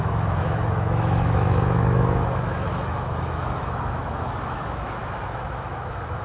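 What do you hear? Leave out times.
Pro Boat UL19 RC hydroplane's brushless electric motor whining as it speeds across the water, with spray hiss.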